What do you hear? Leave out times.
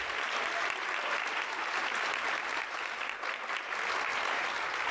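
Theatre audience applauding, a steady stream of many hands clapping at once, at the close of a ballet dance number.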